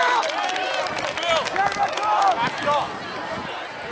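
Many voices shouting and talking over one another at once, from players on the field and spectators in the stands, with no single clear speaker.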